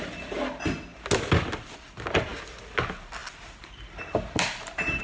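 Ring binder being handled: taken from the shelf and opened, giving a series of separate sharp knocks and clicks with faint paper handling in between.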